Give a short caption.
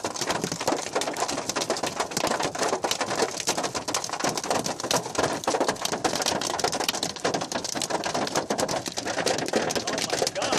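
Heavy hail mixed with rain pelting a car and the ground, a dense, continuous rattle of countless impacts.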